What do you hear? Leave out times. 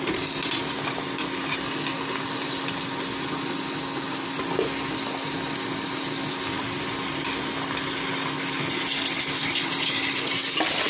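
Masala frying and sizzling in an open pressure cooker, with a steel spoon stirring and clinking against the pot now and then.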